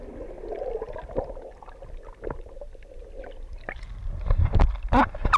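Shallow seawater sloshing and gurgling around a camera held at or below the surface, muffled and low. Several sharp clicks and pops come in the last second.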